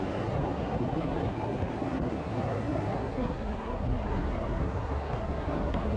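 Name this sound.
wind and waves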